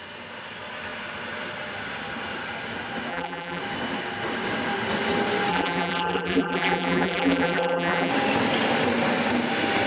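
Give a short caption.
Koleje Dolnośląskie electric multiple unit moving past close along the platform.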